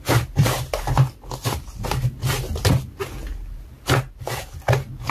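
Thick white slime being squeezed and stretched by hand, giving a run of short, irregular sticky pops and squelches.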